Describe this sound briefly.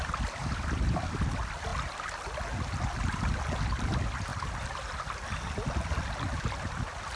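Shallow river running over stones, a steady rushing hiss.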